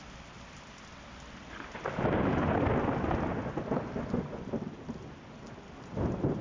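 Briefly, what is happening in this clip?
Heavy rain pouring down steadily on a wet street.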